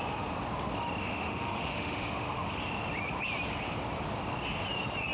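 Forest ambience of birds calling over a steady hiss: short chirps repeating about once a second, with a quick swooping call about three and a half seconds in.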